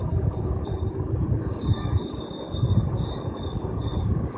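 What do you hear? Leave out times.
Thick semolina kesari bubbling and sizzling with melting ghee in a pan over a gas flame, a steady low bubbling noise.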